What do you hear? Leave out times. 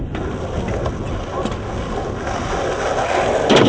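Skateboard wheels rolling over rough asphalt, broken by several sharp board clacks and slaps.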